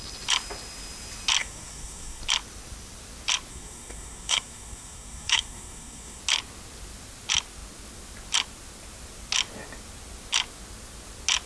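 Clock ticking faintly and steadily, one tick a second.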